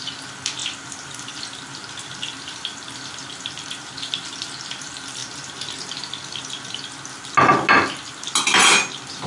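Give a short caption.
Köfte meatballs frying in a pan and a lidded pot boiling on a gas stove, giving a steady faint sizzle and bubbling with small crackles.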